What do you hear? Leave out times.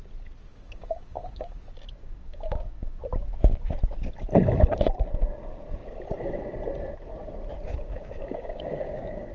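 Muffled underwater sound picked up by a GoPro in its waterproof housing: water gurgling and swirling around the case, with scattered knocks and clicks from the case being moved.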